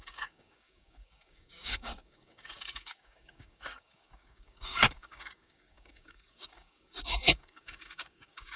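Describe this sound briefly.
Workshop handling sounds from wooden cabinet parts: a string of short, sharp knocks and clatters with scraping of wood.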